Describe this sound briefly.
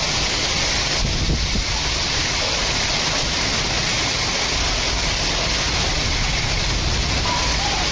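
Heavy rain mixed with hail falling steadily onto a concrete rooftop terrace, a constant even downpour.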